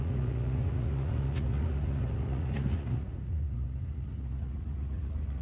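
1986 Chevy K30 one-ton's 305 V8 running at idle just after a cold start at 12 degrees. Two sharp clicks come about a second and a half and three seconds in, and after the second the engine note settles lower and a little quieter.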